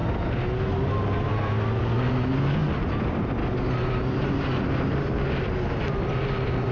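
Can-Am Maverick X3 side-by-side's engine running under way, its pitch climbing about one and a half to two and a half seconds in and then holding steady.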